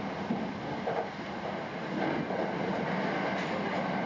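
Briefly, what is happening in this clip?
Cabin sound of a Sanyo Electric Railway 5000 series train car running at speed: a steady rolling rumble of wheels on rails under a faint hum, with occasional sharp clicks.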